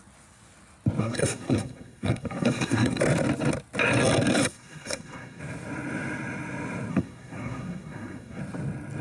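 Hands handling a book's printed pages close to the microphone: paper rubbing and scraping in uneven bursts starting about half a second in, loudest around three and a half seconds in, then a steadier rustling.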